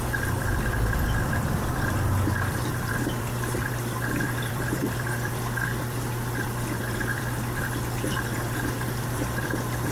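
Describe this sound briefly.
Reef aquarium water circulating: steady trickling and dripping with small scattered splashes, over a steady low hum.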